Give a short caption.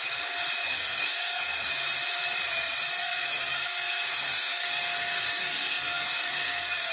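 SDS rotary hammer running with a dry core bit, cutting a hole into a wall. A loud, steady tool noise with a constant whine that holds unbroken throughout.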